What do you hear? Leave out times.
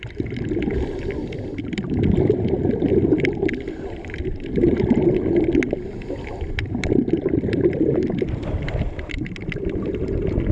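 Underwater water and bubble noise.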